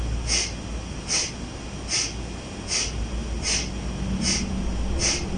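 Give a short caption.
Kapalabhati pranayama breathing.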